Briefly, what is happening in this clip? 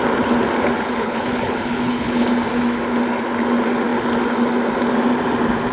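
Segway Ninebot Max G2 electric scooter riding at a steady speed: its hub motor gives a steady hum over the rushing noise of its tyres on coarse asphalt.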